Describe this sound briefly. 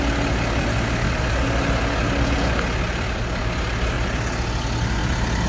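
Diesel engine of a heavy municipal sanitation truck idling with a steady low drone, left running while the truck is parked.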